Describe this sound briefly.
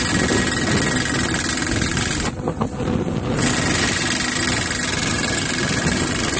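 Anchor drilling rig running steadily as it drills a self-drilling anchor bolt into the ground.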